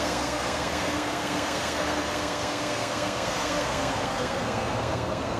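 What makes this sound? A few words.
diesel locomotive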